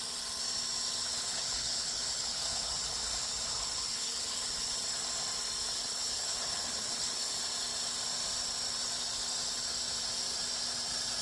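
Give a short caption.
Handheld electric stick blender running steadily in a bowl of pancake batter, with a high whine.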